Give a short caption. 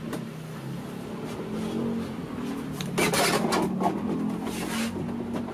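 Hard plastic of a scooter's under-seat storage compartment clicking, knocking and scraping as it is worked loose by hand.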